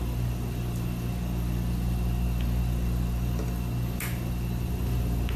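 Steady low room hum, with one sharp click a little over three and a half seconds in and a fainter tick near the end.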